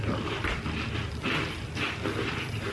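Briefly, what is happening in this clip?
People chewing crisp chocolate sandwich cookies in small, irregular crunches.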